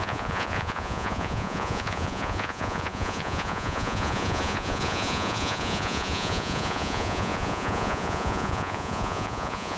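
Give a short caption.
Wind buffeting the microphone in a Tesla Roadster driving with the roof off, mixed with tyre and road noise at speed.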